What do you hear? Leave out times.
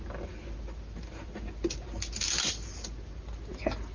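A paper sticker being peeled off a planner page.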